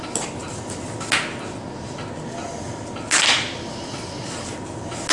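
Playing cards being handled and put down on the table: a couple of faint ticks, then two sharp card snaps about two seconds apart in the second half.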